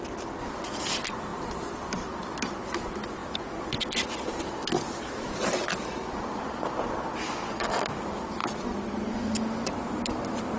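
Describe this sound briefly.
Hands handling an antique Frister & Rossmann sewing machine and its wooden case: scattered small clicks and knocks of metal and wood parts.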